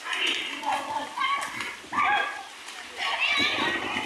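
Children's voices calling and shouting while they play in a swimming pool: five short, high-pitched cries spread over a few seconds.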